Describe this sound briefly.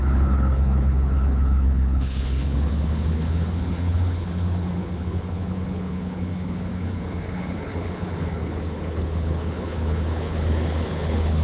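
Two coupled Class 159 diesel multiple units pulling away from a platform and accelerating past, their underfloor Cummins diesel engines working under load.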